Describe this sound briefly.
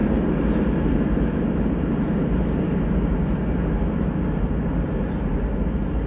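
Distant freight train, a diesel locomotive hauling a line of container flat wagons, rumbling steadily and slowly fading.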